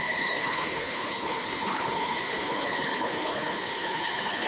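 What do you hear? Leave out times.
New York City Subway R160 train pulling into the station.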